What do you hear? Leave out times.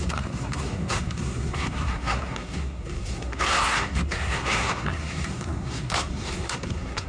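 Hands digging into and squeezing dry, gritty sand-cement mix in a plastic bucket: irregular scraping and crackling of grit and crumbling lumps.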